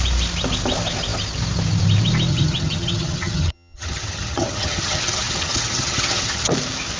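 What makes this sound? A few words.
frying onions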